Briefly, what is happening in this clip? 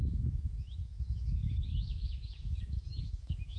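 Wind buffeting the microphone, a loud uneven low rumble, with a small songbird singing a continuous run of quick high chirps and warbling notes behind it.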